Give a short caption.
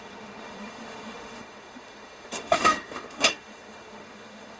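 Hot water poured in a thin stream from a gooseneck kettle onto coffee grounds in a paper pour-over filter.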